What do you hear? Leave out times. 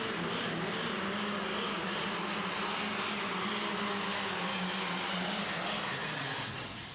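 Turbo-diesel pickup truck pulling the sled at full power.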